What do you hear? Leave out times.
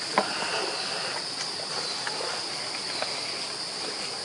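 Steady high-pitched insect drone of a forest insect chorus.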